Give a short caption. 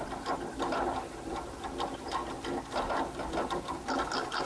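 Heuss short-bar T-bar ski lift running.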